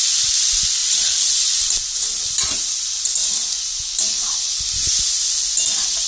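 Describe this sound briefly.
Leftover cooked rice frying with egg and vegetables in a hot oiled wok: a steady sizzle.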